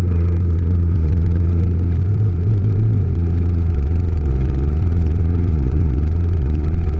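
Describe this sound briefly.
ATV engine running steadily as it climbs a rocky dirt trail, a loud low drone.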